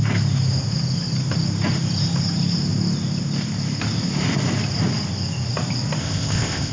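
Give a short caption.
Insects chirping steadily in the undergrowth, with faint scattered rustles and clicks as a plastic sack is handled.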